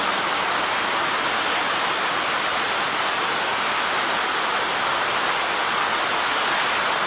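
Nunobiki Falls, a 53 m four-tiered waterfall, heard as a steady, even rush of falling water.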